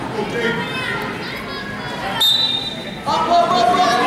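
Spectators and coaches shouting at a wrestling match in a gym, several voices at once with no clear words, with a loud, sustained yell starting near the end.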